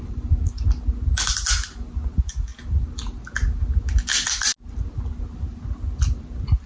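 Close-miked eating of snow crab legs: two loud crackling bursts, about a second and a half and about four seconds in, as the shell is bitten, with soft chewing noises between. A short closed-mouth hum comes near the start and another near the end.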